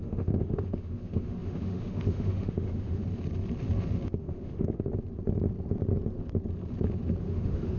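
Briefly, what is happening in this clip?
Wind buffeting the microphone of a moving mountain bike, over a steady low rumble of knobby tyres rolling on a gravel road.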